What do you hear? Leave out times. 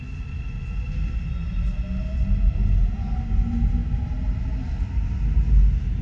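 Subway train running through the station: a low rumble that grows louder.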